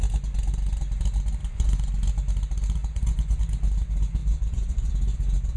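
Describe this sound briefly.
1972 Ford pickup's V8 engine idling steadily.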